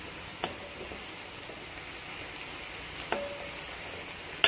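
Sliced onions and garlic sizzling steadily in hot coconut oil in a metal wok as they start to brown, with a metal spoon stirring and knocking against the pan three times, the last knock the loudest, near the end.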